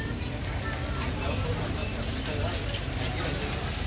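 Busy market crowd: faint, indistinct voices of shoppers and sellers over a steady low rumble.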